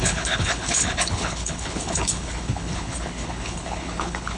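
A dog panting faintly, with a few sharp light clicks and taps, the loudest in the first second and one more about two seconds in.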